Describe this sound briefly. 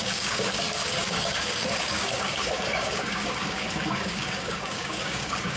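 Silence.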